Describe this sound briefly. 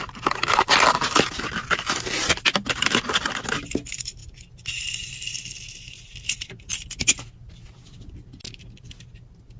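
Toy-car packaging being torn and handled: cardboard tearing and plastic crinkling and scraping in irregular bursts.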